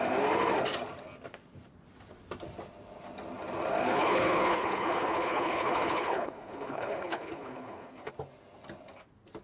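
Janome electric sewing machine stitching a side seam in short runs: a brief run at the start, then a longer run from about three to six seconds in, its motor pitch rising as it speeds up and falling as it slows, with light clicks between runs.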